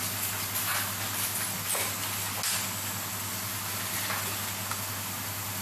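Small, sharp, irregular clicks of steel watchmaker's tweezers and tools touching a Seiko 7S26B automatic movement during reassembly, the sharpest a little under two and a half seconds in. Under them runs a steady hiss with a low hum.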